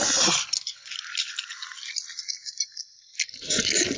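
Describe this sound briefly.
Close-up eating sounds: biting meat off a braised bone and chewing, with irregular crunchy, wet strokes.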